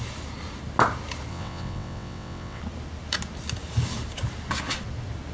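Small clicks and light taps as tiny rhinestone gems are set onto a paper card with a pen-like tool: a sharp click about half a second in, then a few faint ticks.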